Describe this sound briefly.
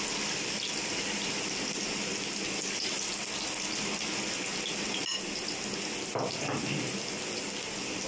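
Pakora batter sizzling in shallow oil on a hot tawa griddle.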